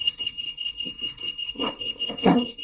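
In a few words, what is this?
alarm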